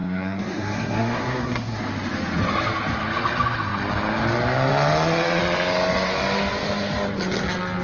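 Car engines revving up and down, with tyre squeal from stunt cars manoeuvring.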